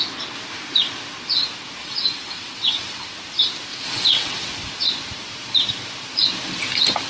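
A bird outdoors chirping faintly and repeatedly, short high chirps that fall in pitch, about three every two seconds.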